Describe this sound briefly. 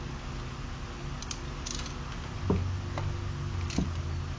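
A wrench clicking and clanking on an old threaded plug in a cast-iron engine block as it is worked back and forth to break it loose.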